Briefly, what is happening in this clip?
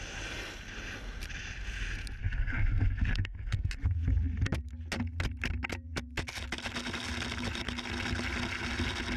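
Rush of wind across an action camera's microphone while a snowboard slides and scrapes over groomed snow.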